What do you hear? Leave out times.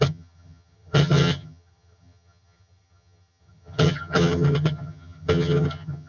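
Wind buffeting the microphone in irregular gusts over choppy water.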